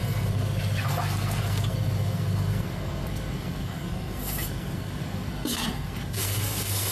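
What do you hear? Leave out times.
Fish head and fish pieces frying in oil in a wok: a steady sizzle over a low, steady hum.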